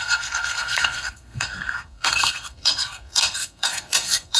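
A spoon scraping thick yogurt out of a bowl, then knocking against the bowl in a string of sharp clicks, about two or three a second, coming faster near the end.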